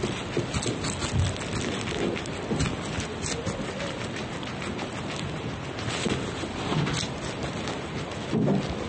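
Guinea pig eating cucumber: quiet, irregular munching and crunching, with a few sharp crisp snaps as it bites into the cucumber flesh.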